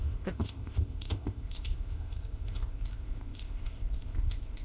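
Two people eating rice by hand: chewing and mouth sounds, with irregular scattered clicks and smacks from lips and from fingers working the food on plastic plates, over a steady low hum.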